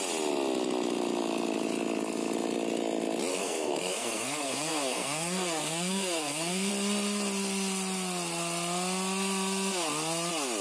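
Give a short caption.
A modified-exhaust Husqvarna 125, a 40 cc two-stroke chainsaw, cutting through the trunk of a young rubber tree.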